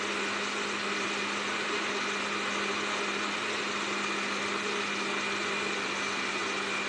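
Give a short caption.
Black+Decker countertop blender motor running at one steady speed, blending a creamy basil and parmesan sauce.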